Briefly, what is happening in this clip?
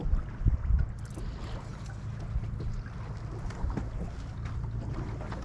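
Boat motor running steadily at trolling speed, with wind noise on the microphone.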